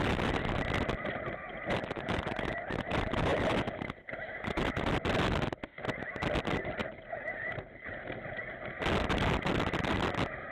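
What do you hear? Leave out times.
Remote-control 4x4 truck's motor and drivetrain heard from a camera mounted on the truck, loud and distorted with a steady whine, as it drives over grass.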